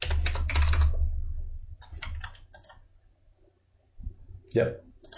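Computer keyboard keystrokes clicking as figures are typed into a calculator, in two short runs with a pause of a little over a second between them.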